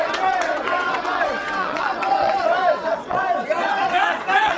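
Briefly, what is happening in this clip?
Crowd of ringside spectators shouting and calling out, many voices overlapping at once without a break.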